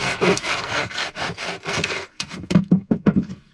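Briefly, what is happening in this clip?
Hand saw cutting through a wooden board in quick strokes.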